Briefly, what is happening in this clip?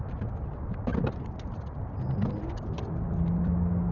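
Skis being lifted out of a hitch-mounted ski carrier box: a few light knocks and clatters over steady outdoor background noise.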